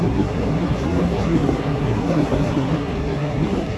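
Seoul Subway Line 1 electric train running out of the station past the platform: a steady rumble of wheels on rail with a constant low motor hum, easing off slightly near the end as the train draws away.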